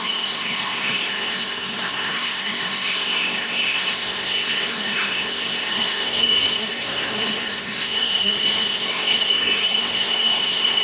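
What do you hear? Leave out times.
DeWalt cordless circular saw ripping along a door against a clamped straight edge, running steadily together with a dust extractor drawing sawdust through a hose at the saw's dust outlet.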